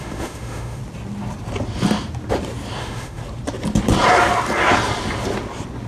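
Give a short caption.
Hands handling a laptop backpack: nylon fabric rustling and scattered small clicks.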